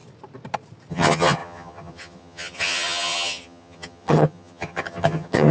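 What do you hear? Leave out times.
Metal parts of a three-phase electricity meter clinking and knocking as it is taken apart by hand.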